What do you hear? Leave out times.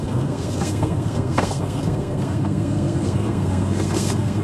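XCMG crawler excavator's diesel engine running steadily under load while it digs and mixes heaps of crushed stone, with scattered clatter and knocks of gravel in the bucket.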